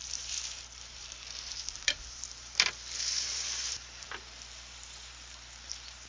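Potato-snack batter sizzling as it fries in a hot square pan, while tongs and a spatula spread and turn it. There are sharp clicks of the utensils against the pan about one and a half and two and a half seconds in.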